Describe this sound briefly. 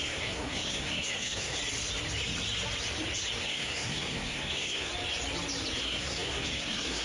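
Many birds chirping and chattering at once, a dense, continuous mix of short high calls.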